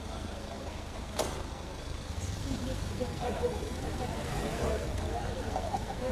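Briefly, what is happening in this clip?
A car engine idling close by, a steady low rumble.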